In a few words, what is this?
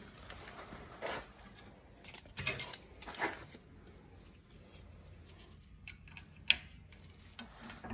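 hammer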